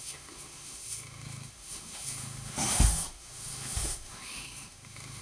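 Domestic cat purring, a low rumble in phrases about a second long with short gaps between them. A sharp thump comes a little over two and a half seconds in, and a smaller knock about a second later.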